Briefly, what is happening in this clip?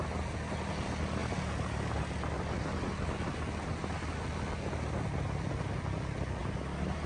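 Busy city street traffic: the steady running of car and motorbike engines with road noise.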